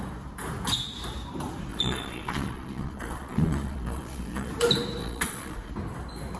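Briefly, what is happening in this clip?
Table tennis rally: the ball clicks sharply off rackets and the table, one hit after another, many bounces ringing with a short high ping. The hits echo in a large hall.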